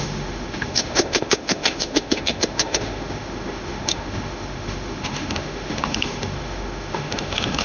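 A quick, even run of about a dozen sharp clicks, six or seven a second, lasting about two seconds, followed by a few scattered single clicks.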